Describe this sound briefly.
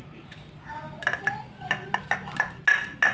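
Stone pestle (ulekan) pounding and grinding white peppercorns, candlenuts and garlic on a flat stone mortar (cobek).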